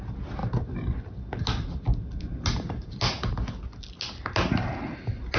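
Plastic front bezel of a laptop display being pried off the LCD panel, its retaining clips snapping loose in about five sharp clicks at irregular intervals.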